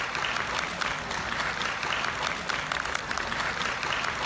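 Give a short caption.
Large audience applauding.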